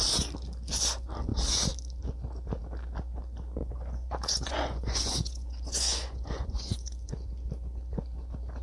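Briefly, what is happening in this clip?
A person eating spicy stir-fried instant noodles with chopsticks: loud slurps of noodles in short clusters, with chewing in between.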